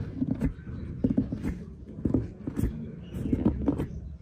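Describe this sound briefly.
A bread stamp with metal pins pressed again and again into a round of flatbread dough on a wooden board.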